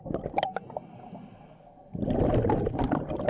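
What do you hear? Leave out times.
A scuba diver breathing through a regulator underwater.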